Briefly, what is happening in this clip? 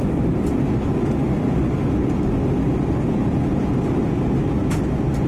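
Steady in-flight cabin noise of an Airbus A320-232 in descent, heard from a window seat beside the wing: its IAE V2500 turbofan engines and the airflow over the fuselage make a constant low drone with a faint steady whine above it.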